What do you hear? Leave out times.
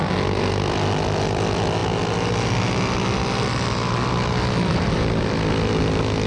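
Racing go-kart engine at race pace, heard onboard, its pitch rising and falling in long sweeps several times as the throttle comes on and off through the laps.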